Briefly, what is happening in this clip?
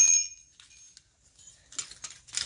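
Ratchet strap hardware and steel strut parts clinking and clicking as they are handled.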